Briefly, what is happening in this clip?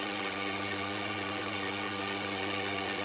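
A few scattered clicks and knocks as the perforated steel soldering-iron barrel is handled and fitted in a lathe chuck.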